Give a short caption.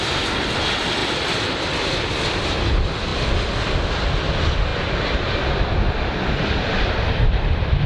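Airbus A400M's four TP400 turboprop engines with eight-bladed propellers running on a low pass: a continuous drone with a high whine over a low rumble.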